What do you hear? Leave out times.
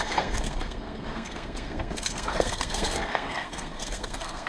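Mountain bike riding down a woodland trail: tyres running over dirt and stones with continual irregular rattling and knocking of the bike, over a low rumble of wind on the microphone.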